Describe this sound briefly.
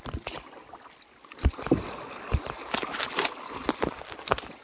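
Kayak being paddled: paddle blades dipping and splashing in the water, with water sloshing and dripping and irregular sharp knocks throughout.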